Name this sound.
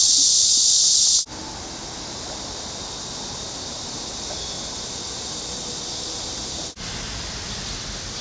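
insects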